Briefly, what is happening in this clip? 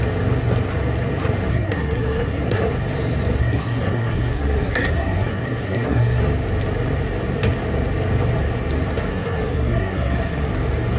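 Chikuwa curry simmering in a frying pan on a gas stove: small scattered bubbling pops over a steady low hum.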